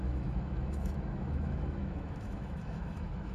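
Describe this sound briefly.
Steady low rumble of an idling vehicle engine.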